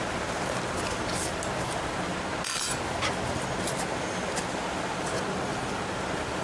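Paper takeaway food box being pulled open and crinkled, with a short ripping rustle about three seconds in and a few light clicks, over a steady background hiss.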